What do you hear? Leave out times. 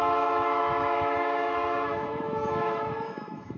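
Multi-note air horn of an approaching MRS GE AC44i diesel locomotive sounding.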